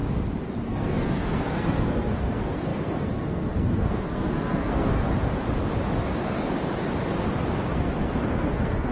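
Ocean surf breaking and washing up over the sand in a steady wash of white water, with wind rumbling on the microphone.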